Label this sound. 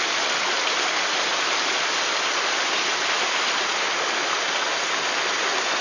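stream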